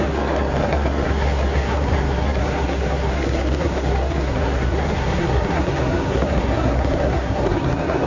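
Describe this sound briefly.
1981 Dodge B300 van's custom 360 cubic-inch V8, on headers, running steadily while the van cruises, heard inside the cab with a heavy low rumble and road noise. The engine note drifts up and down in pitch.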